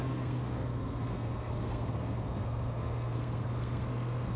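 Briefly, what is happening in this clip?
Formula Renault single-seater's engine heard on board at full throttle, the note climbing steadily with a thin rising whine.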